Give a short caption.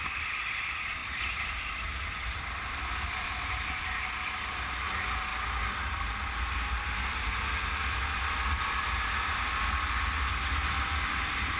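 Racing kart engine running hard, its pitch climbing and falling back several times as it accelerates and lifts, over a steady low rumble.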